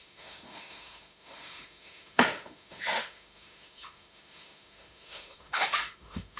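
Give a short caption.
A kitchen knife shaving the peel off a pumpkin on a plastic cutting board: about ten short, irregular scraping strokes.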